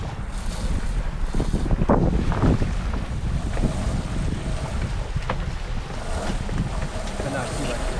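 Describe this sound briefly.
Wind buffeting the microphone and water rushing along the hull of a sailboat under sail, a steady rumbling noise throughout.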